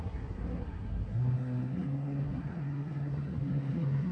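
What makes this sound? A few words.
car engine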